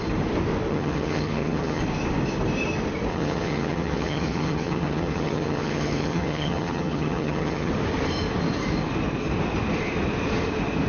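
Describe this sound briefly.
A 10-car R160 subway train approaching and running past, its wheels clattering over rail joints and switches under a steady hum.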